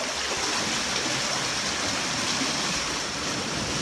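Seawater rushing and churning steadily through a narrow channel between granite boulders.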